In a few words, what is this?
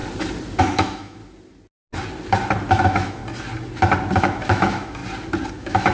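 frying pan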